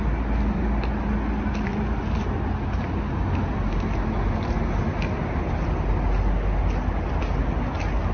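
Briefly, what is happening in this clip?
Steady rumble of city traffic and site background, with light, regular crunching footsteps on a gritty path.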